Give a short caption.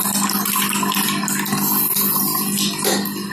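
Pond water trickling and splashing lightly, with small irregular drips, over a steady low hum.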